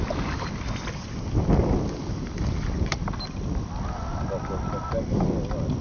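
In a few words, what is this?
wind noise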